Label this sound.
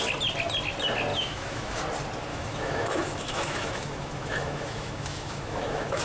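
bird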